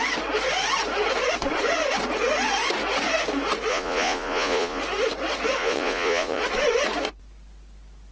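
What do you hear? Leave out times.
Toy RC car's small electric drive motor and gears whirring, sped up fourfold, the pitch rising and falling again and again.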